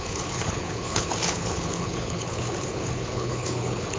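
Steady low hum of an idling vehicle engine, even throughout.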